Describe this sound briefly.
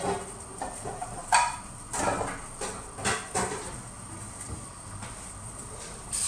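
Kitchen cookware clatter.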